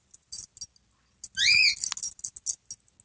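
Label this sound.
squeak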